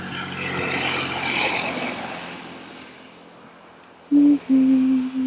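A motor vehicle passing on the road, swelling to a peak about one and a half seconds in and fading away. Near the end come three short, steady low tones at one pitch, louder than the passing vehicle.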